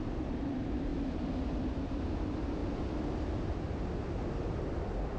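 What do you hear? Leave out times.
Steady road noise of a car driving slowly: tyres on the pavement and a low engine rumble.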